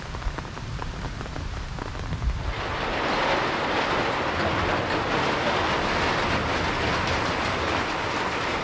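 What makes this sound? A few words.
rain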